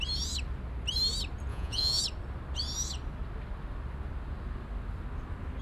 cologne, rheinauhalbinsel, schokomuseum, seegreifvögel
seeadler und andere greifvögel bei einer tierschau auf der museumsdachterasse, morgens
soundmap nrw:
social ambiences, topographic field recordings
rheinauhalbinsel, schokoladenmuseum, September 2008